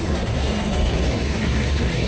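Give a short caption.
Loaded coal train's hopper cars rolling past close by: a steady, loud rumble of steel wheels running on the rails.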